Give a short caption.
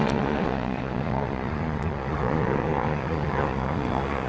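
P-38 Lightning's twin Allison V-1710 V-12 engines in low fly-bys.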